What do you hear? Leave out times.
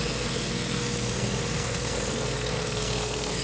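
Pressure washer running steadily with a Sprintjet rotary surface cleaner spraying over concrete: a constant machine hum under the hiss of the spinning water jets.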